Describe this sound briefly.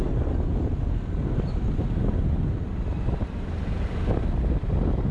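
Steady wind rush on the microphone while riding a Kymco Xciting 250i maxi-scooter, with the scooter's single-cylinder engine running underneath.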